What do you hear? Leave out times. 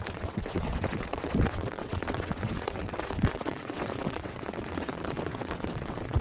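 Steady rain falling on an asphalt alley and its puddles, an even hiss. A few short low rumbles rise over it.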